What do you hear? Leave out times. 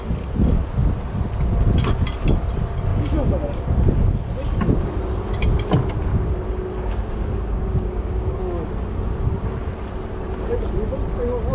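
Speedboat engine running steadily under wind buffeting the microphone, with a few sharp knocks and brief bits of voices.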